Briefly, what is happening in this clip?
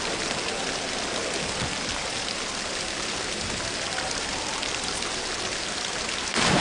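Steady hiss of a diving hall's ambience.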